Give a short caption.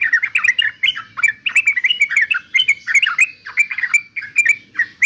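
Yellow-vented bulbul singing: a fast, bubbling chatter of notes in long runs, broken by a couple of short pauses.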